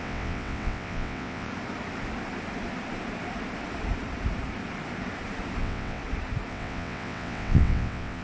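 Steady background noise with no speech, broken by a few low thumps; the loudest thump comes near the end.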